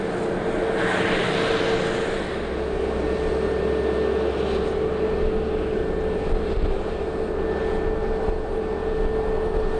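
Airbus A320's CFM56-5B turbofan engines on final approach: a steady jet rumble with a whining fan tone, getting somewhat louder in the second half as the airliner nears.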